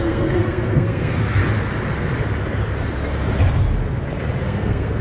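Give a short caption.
Pickup ice hockey play: skate blades scraping on the ice, with a few sharp knocks of sticks and puck, over a steady low arena hum.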